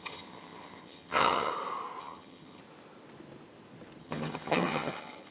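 A person breathing out heavily in two long sighs, about one and a half seconds in and again near the end; the second carries a falling sound of voice.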